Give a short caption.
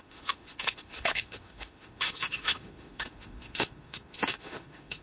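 Metallic clinks and knocks of steel parts and clamps being handled and set on a welded steel-tube frame, a scatter of light taps with a few sharper knocks.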